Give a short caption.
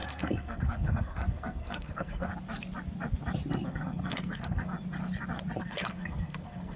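Ducks quacking intermittently, with scattered short clicks and rustles from a cast net being handled.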